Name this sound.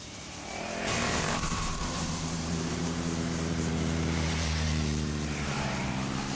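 motorcycle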